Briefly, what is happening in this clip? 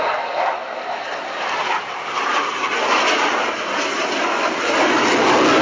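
Lockheed Martin F-22 Raptor's twin Pratt & Whitney F119 turbofans in a display pass, with rough jet noise.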